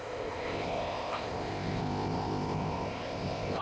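Kawasaki ZZR600's inline-four engine heard faintly, its pitch rising slowly and steadily as the motorcycle accelerates.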